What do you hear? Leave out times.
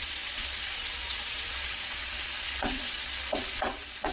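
Strips of bigfin reef squid sizzling in a hot nonstick frying pan.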